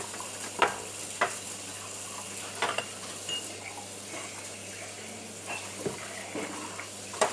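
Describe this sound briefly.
Ceramic plates, metal trays and cutlery clattering and clinking as dishes are handled and stacked on a kitchen counter, in irregular knocks throughout.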